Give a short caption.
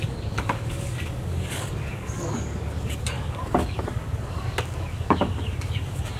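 Chickens clucking, over scattered clinks and taps of tongs, tray and meat on a metal grill grate.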